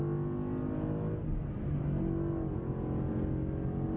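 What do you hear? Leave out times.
Ford Mustang GT's 5.0 Coyote V8, fitted with a Steeda cold air intake, heard from inside the cabin while accelerating on the road.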